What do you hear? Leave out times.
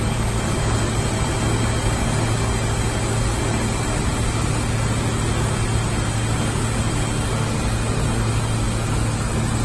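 Carpet overlocking machine line and its suction extractor running together, a loud, steady machine hum and hiss with no change in speed.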